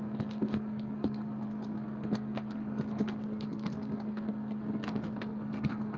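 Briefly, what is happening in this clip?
Bass boat's outboard motor running steadily at cruising speed, a constant hum, with many short sharp ticks and knocks over it.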